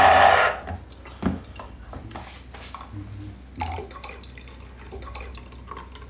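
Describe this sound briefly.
A door knocks shut.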